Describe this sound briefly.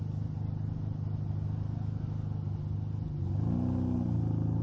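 Ferrari 456 GT's 5.5-litre 48-valve V12 idling steadily through its exhaust.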